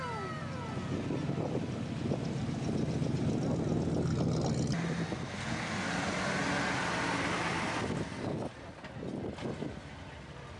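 A vehicle engine running close by with a steady low hum, growing louder and hissier about five to eight seconds in. At the start there is a drawn-out falling exclamation from a person.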